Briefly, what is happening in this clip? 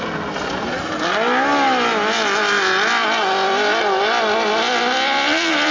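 Single-seat off-road racing buggy's engine revving hard on a dirt course, its pitch rising and falling again and again as the driver accelerates and lifts through the turns.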